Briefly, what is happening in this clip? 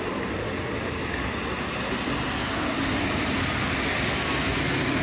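Articulated city bus driving past close by, its engine and tyre noise swelling as it passes.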